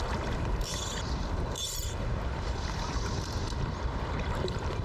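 Steady rushing wind buffeting the microphone, with brief hissing swishes about one and two seconds in.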